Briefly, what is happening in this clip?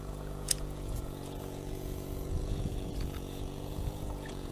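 A boat's engine running steadily with an even hum.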